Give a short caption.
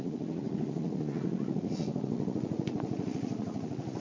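An engine running steadily, its low hum throbbing with a fast, even pulse.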